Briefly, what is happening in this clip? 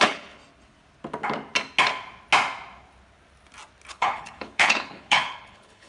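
A string of sharp knocks and scrapes of wooden pieces being handled.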